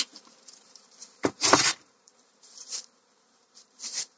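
Carniolan honeybees buzzing over an open hive, with a short puff of air from a bellows smoker about one and a half seconds in, the loudest sound; a few light clicks and softer hisses come and go.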